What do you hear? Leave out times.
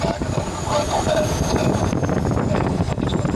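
Air rushing past a glider's cockpit in flight, a loud steady rush of wind.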